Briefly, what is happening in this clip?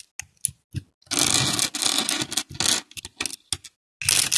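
Small plastic faux pearl beads clicking and rattling against each other and the plastic as they are picked out of a plastic tub and dropped into a compartment of a plastic grid organizer box.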